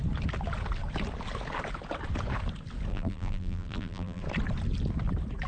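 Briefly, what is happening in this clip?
Small waves lapping and splashing against the hull and outrigger of a small wooden outrigger canoe, with wind rumbling on the microphone.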